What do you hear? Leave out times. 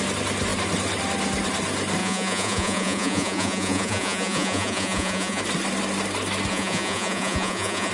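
Concrete mixer machine running with a steady hum, with irregular knocks and clatter over it.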